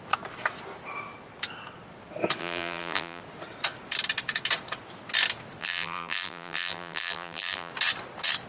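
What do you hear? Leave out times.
Hand ratchet wrench being worked on a fastener.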